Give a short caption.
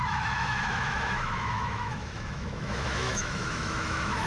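Car engine running hard at high revs, heard from inside the cabin.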